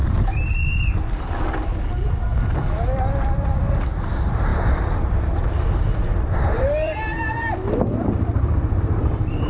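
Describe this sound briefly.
A Commençal Meta SX mountain bike racing downhill at speed.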